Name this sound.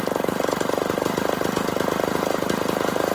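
chainsaw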